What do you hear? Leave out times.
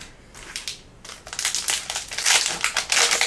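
Foil trading-card pack wrappers crinkling and rustling as card packs are opened and handled, in irregular bursts that come and go.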